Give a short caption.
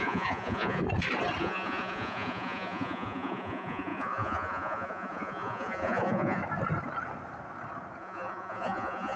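Russian-made tractor running under load as its front loader bucket works a pile of broken bricks.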